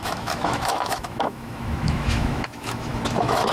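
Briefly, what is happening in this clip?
Handling noise.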